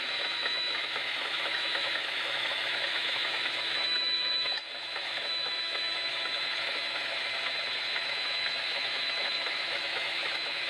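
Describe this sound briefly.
Handheld rotary tool used as a die grinder, running at high speed with a steady high whine, over the running of a lathe spinning a rubber workpiece against the bit.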